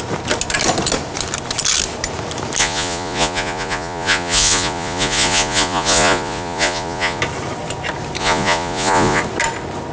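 Irregular metallic clicks and taps of a ratchet-driven wrench being worked on the steel fuel injector line nuts, loosening them a little at a time.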